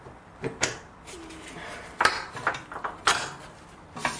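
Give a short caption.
Irregular metallic clinks and knocks as a bolt and a new Audi A4 front lower control arm are wiggled and pushed to line the arm up with its mount.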